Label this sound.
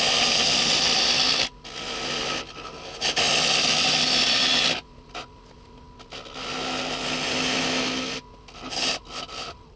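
wood lathe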